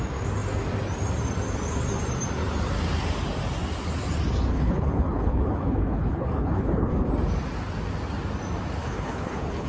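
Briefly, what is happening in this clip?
Diesel city buses passing and pulling away along a busy road, with a steady low engine rumble over traffic noise. The sound changes abruptly several times.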